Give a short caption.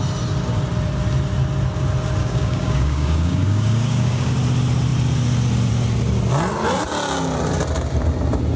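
Pontiac G8 sedan's engine pulling slowly past.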